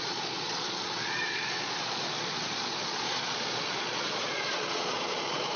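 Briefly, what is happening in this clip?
Steady outdoor ambient noise.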